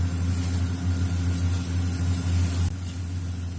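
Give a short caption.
Cumin seeds sizzling with a fine hiss in hot oil in a wok, under a louder steady low motor hum.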